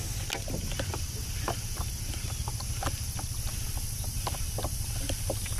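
Baitcasting reel being cast and retrieved from a small fishing boat: one sharp click just under half a second in, then scattered light ticks and taps over a steady low rumble.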